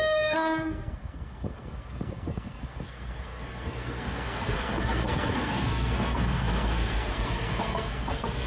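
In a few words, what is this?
train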